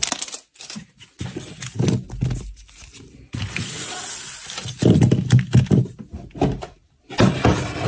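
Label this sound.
plastic packaging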